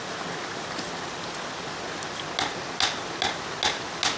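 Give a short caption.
A wooden pole jabbing into and breaking thin shelf ice at the edge of a river, with irregular cracks and knocks and water sloshing and trickling.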